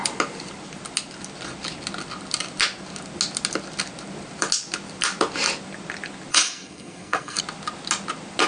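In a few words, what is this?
plastic case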